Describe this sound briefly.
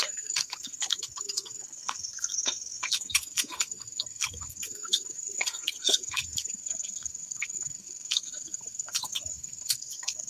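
A person chewing fried frog adobo close to the microphone: irregular sharp clicks, crunches and mouth smacks, with a steady high thin whine underneath.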